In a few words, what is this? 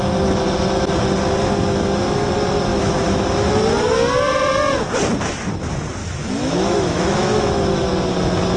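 drone motor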